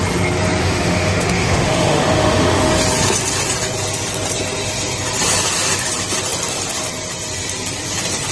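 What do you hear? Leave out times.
Vacuum cleaner running steadily over a floor with a constant motor hum. Bursts of clicking and rattling come at intervals as small bits of debris are sucked up.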